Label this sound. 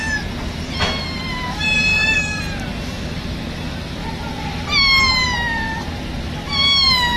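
kitten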